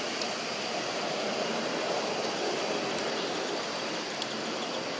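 Steady outdoor background noise, a broad even rumble like a distant aircraft or traffic, under a thin, constant, high-pitched insect whine, with a few faint sharp clicks.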